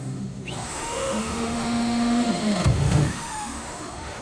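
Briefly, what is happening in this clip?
DeWalt power drill boring a large auger bit through a wooden wall stud.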